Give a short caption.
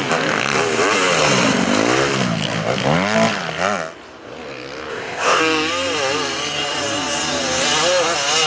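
Enduro motorcycle engines revving up and down as several bikes ride past one after another, the pitch rising and falling with each throttle change.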